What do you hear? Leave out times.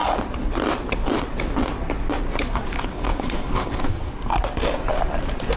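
Close-miked biting and chewing: a person crunches through firm chunks pulled off wooden skewers, in an irregular run of crisp crunches throughout.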